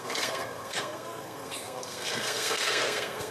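Metal muffin tin and oven rack being slid out of the oven: a light click about half a second in, then a louder metallic clatter about two and a half seconds in.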